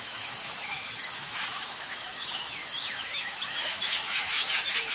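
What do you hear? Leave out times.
Insects and birds: a steady high-pitched insect trill.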